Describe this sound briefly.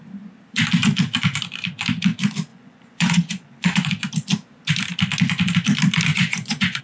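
Typing on a computer keyboard.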